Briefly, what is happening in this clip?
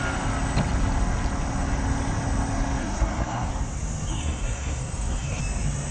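Steady whir of a radio-controlled model ferry's small electric drive and propellers under outdoor background noise.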